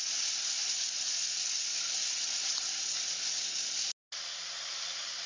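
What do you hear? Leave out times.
Tractor engine running steadily under load as it pulls a chisel cultivator through the soil, with a steady hiss over the engine hum.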